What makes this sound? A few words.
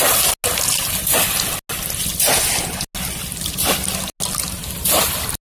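wading water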